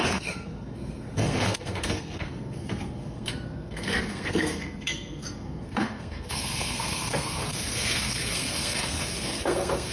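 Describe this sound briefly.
Pots, pans and dishes clattering and knocking as a dishwasher is loaded.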